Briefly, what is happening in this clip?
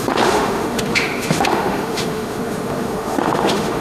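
Tennis rally.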